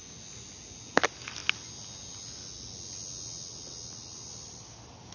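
A steady, high-pitched chorus of insects trilling in the background, fading out about five seconds in. A few sharp clicks a little over a second in are the loudest sounds.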